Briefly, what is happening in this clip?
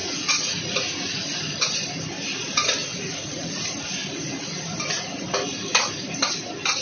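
Metal wok spatula scraping and clinking against a stainless steel wok while stir-frying carrot strips, over a steady sizzle. The sharp clinks come irregularly, often several close together.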